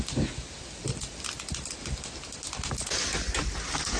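Wood fire in a stove crackling faintly, with small irregular pops and snaps from the burning split logs.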